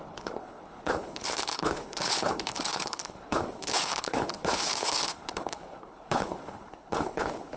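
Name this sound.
firework cake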